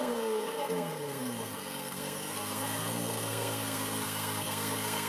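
Lamborghini Aventador's V12 engine flaring high as it fires up, then the revs falling away over about two seconds and settling into a steady idle.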